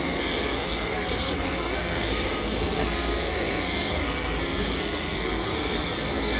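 Corded electric pet hair clipper running steadily as it shaves through a Labrador retriever's coat.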